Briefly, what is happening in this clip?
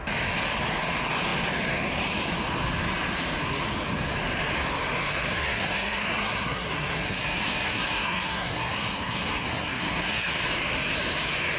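Boeing 747-8's four GEnx-2B turbofan engines running at low taxi thrust.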